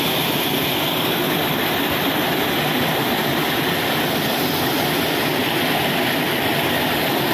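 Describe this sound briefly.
Steady, loud rush of flowing stream water, unchanging throughout.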